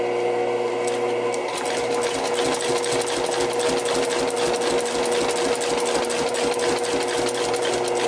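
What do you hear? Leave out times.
A sewing machine stitching through folded suede leather, running with a steady hum and a rapid clatter from the needle.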